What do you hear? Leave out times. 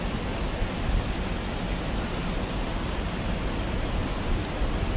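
An insect calling: a continuous high-pitched buzz broken by short, irregular pauses.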